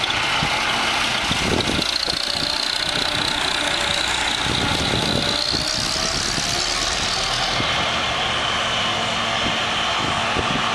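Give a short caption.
Massey Ferguson 165 tractor's engine running steadily as it tows a loaded silage trailer past, its pitch rising and falling a little.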